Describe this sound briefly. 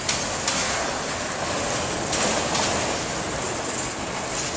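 Freight train rolling past close by: the steady rattle and rumble of autorack and container well cars on the rails.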